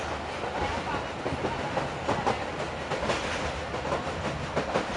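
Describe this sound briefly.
Passenger train running, heard from on board: a steady rumble with irregular clattering knocks of the wheels over the rails.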